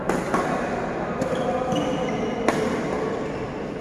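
Badminton rally: rackets strike the shuttlecock in several sharp cracks, about one every second or so. Between hits come short high squeaks, typical of shoes on the court mat, and everything echoes in a large hall.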